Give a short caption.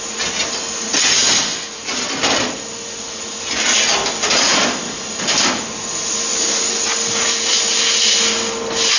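Hand-held plasma cutter torch hissing steadily as it cuts through 14-gauge sheet metal.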